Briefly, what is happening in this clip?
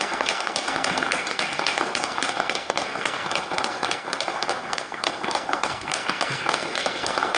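Small audience applauding, a dense patter of handclaps with some sharp single claps standing out.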